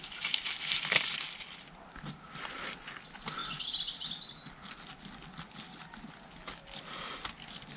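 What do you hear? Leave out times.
Dry leaves and thin wood shavings rustling and crackling as hands crumple and pile them into tinder for a fire.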